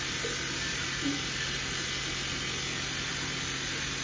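Rotary electric shaver running steadily with a low buzz while pressed against a man's beard.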